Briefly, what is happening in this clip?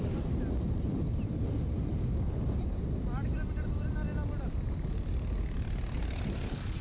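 Wind rushing over the microphone and engine noise from a moving motorcycle or scooter on the road.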